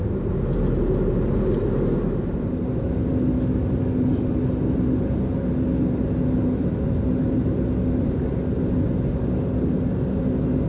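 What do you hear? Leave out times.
Cabin noise aboard a Sukhoi Superjet 100 airliner: the steady rush and rumble of its SaM146 turbofan engines and airflow.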